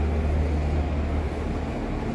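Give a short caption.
Steady low hum of an idling diesel bus engine, heard inside the coach's cabin, with a noisy wash over it.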